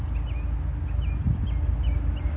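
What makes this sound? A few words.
bird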